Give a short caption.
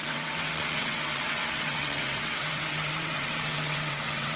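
An antique Custom-brand pulling tractor's engine running hard under load as it drags a weight-transfer sled. Its pitch holds steady.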